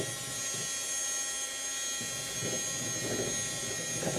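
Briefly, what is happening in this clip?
Electric hand mixer running steadily at speed, its beaters whipping cold cream with cream cheese and icing sugar in a plastic bowl. The cream is being whipped up to about three-quarters stiffness.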